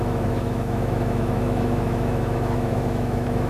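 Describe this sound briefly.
A steady low mechanical hum.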